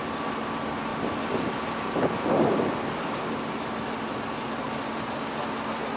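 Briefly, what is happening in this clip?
A steady engine drone with a constant hum, under an even hiss.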